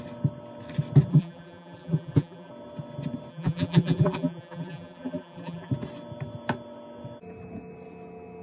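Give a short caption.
Kitchen food preparation.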